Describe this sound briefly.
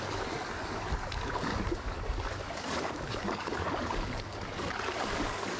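Small sea waves washing and splashing against shoreline rocks, a steady rush of water with scattered splashes.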